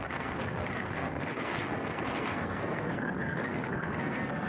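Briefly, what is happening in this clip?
Wind buffeting a phone's microphone while riding at speed.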